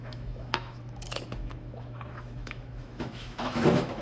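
Household handling noises: a few sharp clicks and knocks in the first three seconds, then a louder rustling scrape about three and a half seconds in, over a steady low hum.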